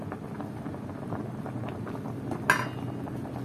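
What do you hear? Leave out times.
Pot of chicken feet and drumsticks simmering in dark palo braising broth, bubbling steadily.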